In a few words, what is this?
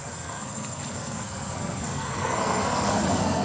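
vehicle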